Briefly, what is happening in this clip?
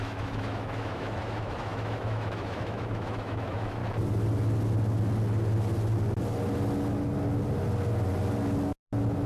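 Motorboat engine running steadily under way, with the rush of wind and water over the hull.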